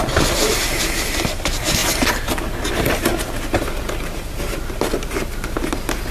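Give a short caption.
Cardboard box being handled and opened: faint rustling and scraping, broken by scattered light knocks and clicks.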